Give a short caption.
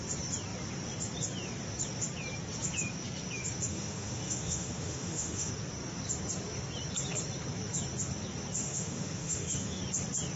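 Insects chirping in a faint, high, pulsing chorus, with a few faint short bird chirps now and then.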